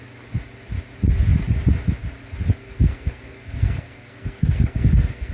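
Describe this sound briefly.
Irregular, muffled low puffs of breath on the microphone as a man draws on a cigar and blows out the smoke.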